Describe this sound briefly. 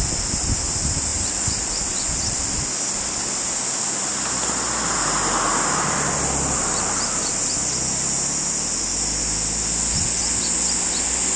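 Steady, high-pitched chorus of insects buzzing without a break.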